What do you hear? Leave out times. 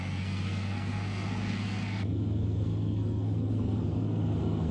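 Leopard 2 tank's V12 diesel engine running and revving as the tank drives, the note rising and falling over several shots that change abruptly.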